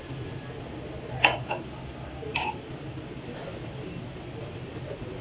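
Metal ladle knocking lightly against a clay pot while stirring soup: a few short, faint clicks over a low steady background hum.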